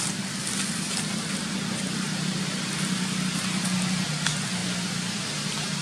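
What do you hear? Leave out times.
A steady low hum under an even hiss.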